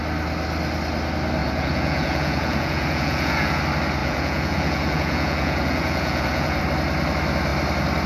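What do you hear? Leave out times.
Wheel loader's diesel engine running steadily.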